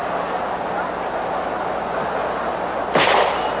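Steady murmur of a stadium crowd, then a single starter's pistol shot about three seconds in, signalling the start of the race.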